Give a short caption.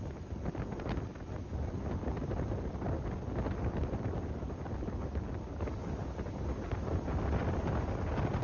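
Wind buffeting the microphone over the steady noise of a ferry under way: engine drone and rushing water.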